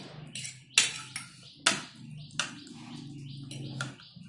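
A person eating noodles close to the microphone: wet chewing and a few sharp clicks from mouth and utensils as a fork and spoon twirl noodles on the plate. The loudest clicks come about one and two seconds in, and a brief low hum follows near the end.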